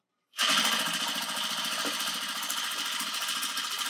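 Sewing machine running steadily at an even speed, stitching a seam; it starts about half a second in and stops right at the end.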